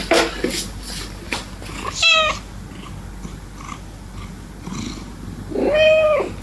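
Domestic cat meowing: a short, clipped meow just under two and a half seconds in, then a longer meow that rises and falls near the end. A few sharp clicks come about half a second in.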